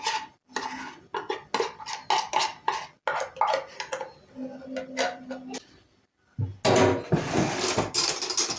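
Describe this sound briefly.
A metal spoon scraping and clinking against the inside of an opened tin of sweetened condensed milk, scooping it into a plastic blender beaker, in many short scrapes and taps.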